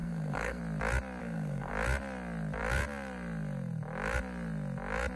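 Kawasaki Ninja 300's parallel-twin engine revved in quick throttle blips through a large aftermarket carbon-fibre Akrapovic-style muffler, about seven blips, each falling back toward idle.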